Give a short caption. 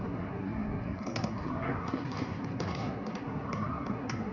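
Ice cubes being spooned from a plastic bowl into a drinking glass, clinking sharply against the glass and spoon several times at irregular intervals.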